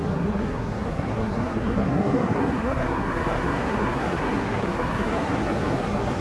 At the beach, Sound of the waves, Zoom H6 M/S, Rode NT4